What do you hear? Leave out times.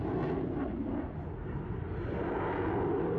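Dassault Rafale fighter's twin-turbofan jet noise, loud and steady.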